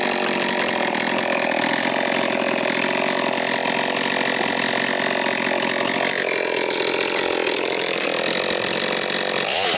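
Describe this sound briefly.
Farmmac F380 chainsaw running at full throttle while cutting through logs. Its engine note sags several times as the chain loads up in the wood and climbs back as it frees up.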